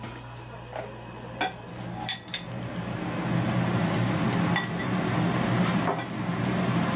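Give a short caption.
A stainless steel wok knocking and clanking on a gas stove grate as it heats, a few separate knocks in all.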